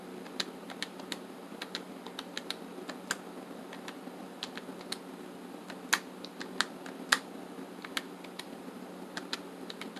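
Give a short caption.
Plastic keys of a desktop calculator being pressed one at a time, irregular light clicks, as a column of budget figures is added up.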